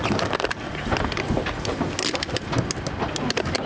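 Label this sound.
plastic bottle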